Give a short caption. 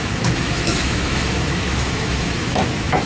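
Chicken pieces sizzling steadily as they fry in a stainless steel wok, stirred with a metal ladle and turner.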